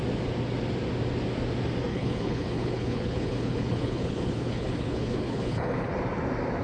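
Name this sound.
river water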